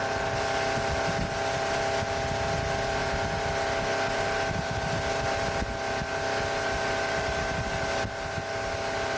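Tow boat's engine running at a steady towing speed, one unchanging drone, with wind and water rush heard from aboard the boat.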